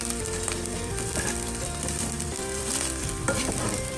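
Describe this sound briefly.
Rice frying in hot oil in a pot, sizzling steadily, while a spoon stirs it with frequent scraping clicks against the pot.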